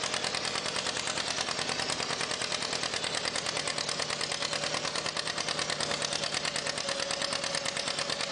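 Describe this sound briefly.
John Deere two-cylinder tractor engine working under load as it drags a weighted pulling sled, its exhaust a fast, even beat of pulses.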